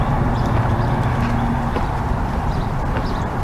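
Footsteps crunching on a gravel road in a steady walking rhythm.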